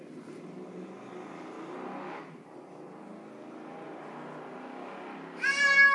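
Pitbull growling in play, a steady rough low rumble. Near the end a loud, wavering high-pitched squeal breaks in.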